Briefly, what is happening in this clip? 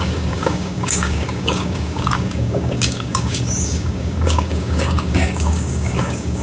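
A metal fork and spoon clinking and scraping against a glass plate and a glass bowl while someone eats, with some chewing between.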